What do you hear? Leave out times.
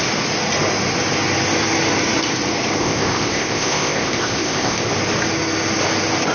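Stahl BL 200 hardcover bookbinding line running: a loud, steady mechanical whir and hiss.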